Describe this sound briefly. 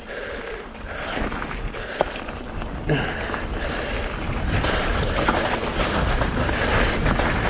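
Wind rushing over the microphone as a mountain bike descends a dirt trail at speed, with the tyres rolling and the bike rattling and knocking over bumps.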